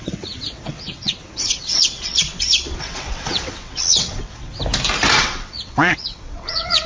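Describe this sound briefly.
A puppy's short, loud falling whine.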